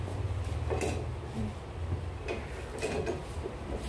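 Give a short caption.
Hard plastic clicks and knocks as parts are handled and fitted against the plastic back of a flat-screen TV lying face down: a handful of separate knocks.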